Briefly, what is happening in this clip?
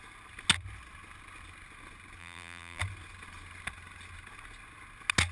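Dirt bike engine running steadily as the bike rides a rough dirt trail.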